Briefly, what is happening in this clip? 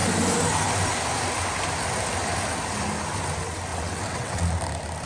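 OO gauge model trains running on the layout: a steady low hum and rumble of the locomotive motors and wheels on the track, swelling and easing as trains pass.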